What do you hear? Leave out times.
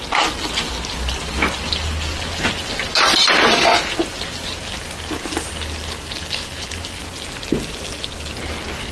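Stainless cookware and a metal stove stand being lifted and set down on a table, giving several sharp metallic clinks and knocks.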